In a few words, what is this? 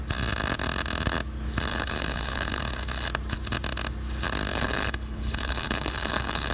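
welder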